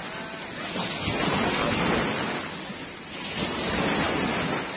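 Surf washing on the beach: an even rush of noise that swells and eases every couple of seconds as waves break.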